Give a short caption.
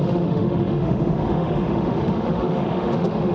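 Loud, steady jet-engine noise from a Lockheed Martin F-22 Raptor's two Pratt & Whitney F119 afterburning turbofans as the fighter manoeuvres in flight.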